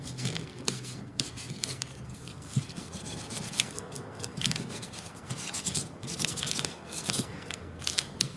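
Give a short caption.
Hands wiping and rubbing the plastic fan blades and shroud of a graphics-card cooler dry of silicone spray: irregular scratchy rubbing with small clicks and plastic crinkling, pausing briefly a couple of times.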